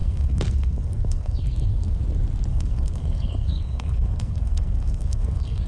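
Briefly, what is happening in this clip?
Crackling wood fire: a steady low rumble with scattered sharp pops.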